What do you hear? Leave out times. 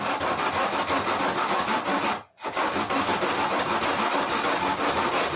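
Hand saw cutting through the wooden slats of an old crib in quick back-and-forth strokes.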